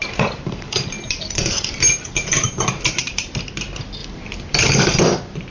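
Small metal parts clinking and rattling as head bolts and washers are handled at the cylinder head of a 60cc Suzuki engine, with a louder clatter about five seconds in.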